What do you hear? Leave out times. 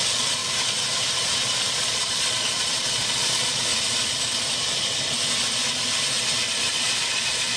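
Large band saw ripping a timber beam: a steady, loud hiss of the blade cutting through wood over the steady running of the Ruston Hornsby diesel engine that drives it.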